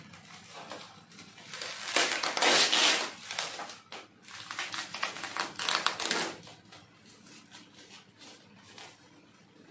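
Plastic parcel wrapping being slit with a utility knife and handled: crinkling and crackling plastic with small clicks, loudest in two spells about one and a half and five and a half seconds in.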